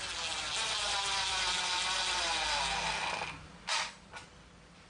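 DeWalt DCF787 cordless impact driver driving a drywall screw into plywood. It starts suddenly and runs for about three and a half seconds, its whine dropping slightly in pitch as the screw goes in, then stops. A sharp click comes about half a second later and another near the end.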